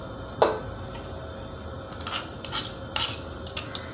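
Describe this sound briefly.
Stone pestle pounding garlic and green chilli in a stone mortar.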